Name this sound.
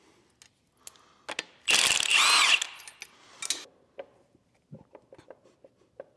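impact wrench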